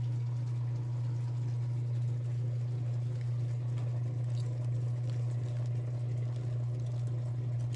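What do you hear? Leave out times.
Whirlpool direct-drive top-load washing machine running in its rinse cycle, its motor giving a loud, steady low hum.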